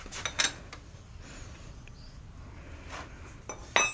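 Steel wrenches clinking together as they are handled. A few light clinks come about half a second in, then a sharper metallic clink with a short ring near the end.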